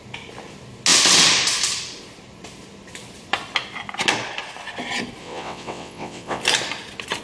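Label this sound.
ratchet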